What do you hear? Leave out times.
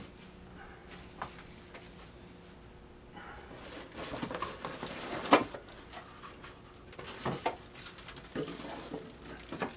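Plastic packaging and cardboard rustling, with scattered light knocks and clicks as parts are taken out of a cardboard box.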